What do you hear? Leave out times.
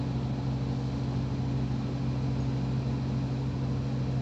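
Scania OmniCity bus's diesel engine running steadily, heard from inside the passenger cabin as a constant low drone.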